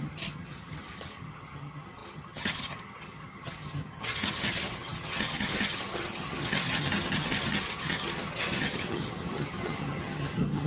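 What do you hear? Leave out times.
Mizushima Rinkai Railway DD501 diesel locomotive approaching at a crawl.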